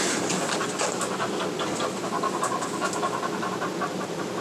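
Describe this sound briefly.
A young American Pit Bull Terrier panting softly.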